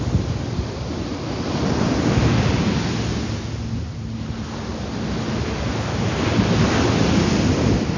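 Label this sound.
ocean waves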